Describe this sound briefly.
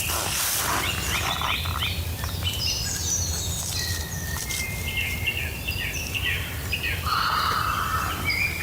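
Small woodland birds chirping and calling faintly in short scattered phrases, over a low steady background rumble and a few faint clicks.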